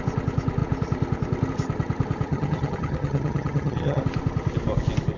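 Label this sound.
engine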